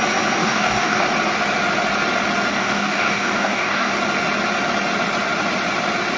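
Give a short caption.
Food processor motor switched on at low speed and running steadily, its dough blade mixing cracker dough as cold water is added through the lid's feed opening.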